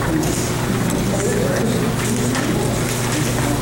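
Congregation finding the hymn in their hymnals: pages rustling and turning with scattered clicks, over faint murmured voices.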